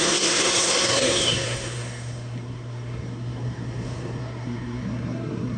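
Mondial electric stand mixer being switched off after whipping chantilly cream: its motor whine falls in pitch and fades over about two seconds as the beaters spin down. A low steady hum remains after that.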